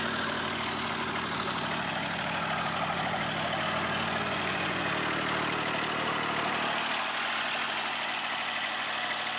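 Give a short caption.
Diesel engine of a Simplicity Legacy XL compact loader-backhoe tractor running steadily at idle.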